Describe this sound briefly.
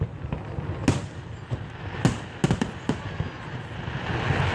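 Aerial fireworks shells bursting close overhead: about a dozen sharp bangs at uneven intervals.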